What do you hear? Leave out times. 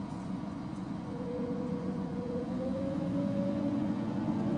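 Liebherr LTM1350-6.1 mobile crane's diesel engine running under hydraulic load while the crane holds and moves a suspended staircase section.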